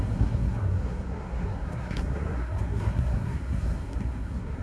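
Inside a moving Scania K230UB OmniLink single-deck bus: a steady low rumble from its five-cylinder diesel engine and road noise, with a few light rattles about two and three seconds in.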